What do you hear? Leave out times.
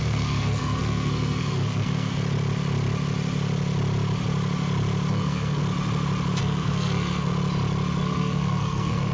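Sport motorcycle engine idling steadily.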